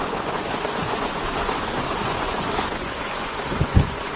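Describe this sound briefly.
Steady hiss of water.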